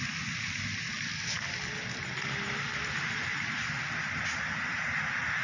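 Steady rush of clean water running down the street and along the curb, spilling from a leaking municipal water pump, with a low rumble underneath.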